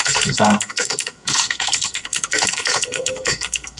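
Fast typing on a computer keyboard: a quick, dense run of keystrokes with a couple of brief pauses.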